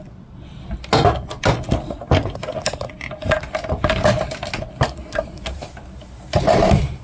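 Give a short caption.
Handling noise from a camera and its mount being repositioned close to the microphone: irregular clicks, knocks and rubbing.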